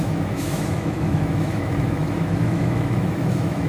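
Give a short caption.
Halogen convection oven running while roasting, its fan giving a steady low hum.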